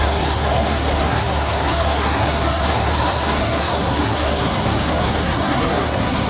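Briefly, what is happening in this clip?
Belt-driven thresher threshing canola, running at a steady pace: an even engine hum with the whirr of the threshing drum and belt drive.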